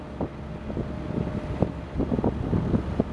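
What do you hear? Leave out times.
The four-cylinder Mitsubishi 4D34-TE6 diesel of a Kobelco SK-160 LC excavator runs steadily while the boom, stick and bucket move, with repeated knocks and clanks.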